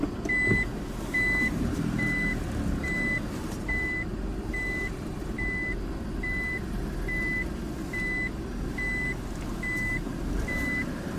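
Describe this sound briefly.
A car drives slowly with engine and road noise.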